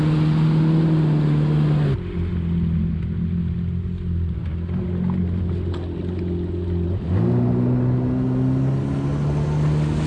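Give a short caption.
Yamaha FX Cruiser WaveRunner's four-stroke engine running at speed over the rush of water and spray from the hull. The engine pitch rises and falls several times with the throttle.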